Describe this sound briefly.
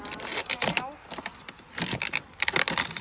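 Toy packaging being handled while a figure part is pulled out of its box: irregular rustling and clicking.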